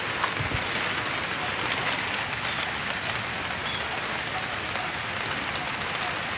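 Steady rain falling, an even hiss scattered with small drop ticks.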